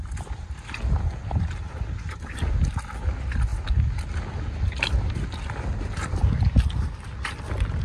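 Footsteps in boots on a wet, muddy path covered with fallen leaves: the squelch of mud and the crackle of wet leaves underfoot with each stride.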